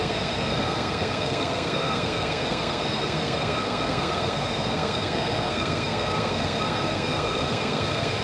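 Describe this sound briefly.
F-35 Lightning II's Pratt & Whitney F135 turbofan running with a steady high whine over a rush of noise.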